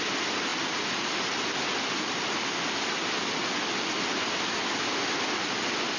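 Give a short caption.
A mountain creek rushing steadily over rock ledges and into deep pools carved in the stone: a loud, even roar of falling and flowing water.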